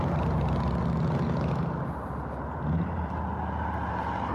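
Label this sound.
vehicle engine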